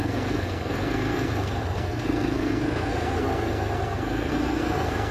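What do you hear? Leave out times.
Yamaha TT-R230 dirt bike's single-cylinder four-stroke engine running under way.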